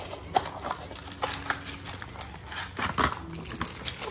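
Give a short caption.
Paper envelope and small clear plastic bag of an espresso machine cleaning kit being handled and opened: faint rustling and crinkling with scattered small clicks.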